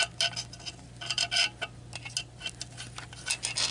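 Light metallic clicks and taps in irregular clusters as a telescoping magnet pickup is worked down among the valve springs inside a Kohler K301 engine block, over a faint steady low hum.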